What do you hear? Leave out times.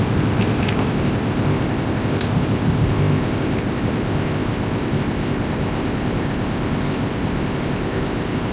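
Dry twigs snapping by hand.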